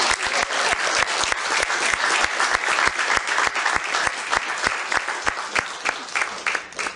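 Audience applauding, thinning to scattered single claps near the end.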